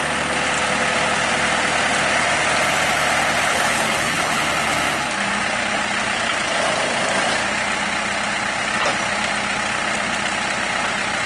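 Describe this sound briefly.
Truck engine idling steadily, with a few sharp knocks.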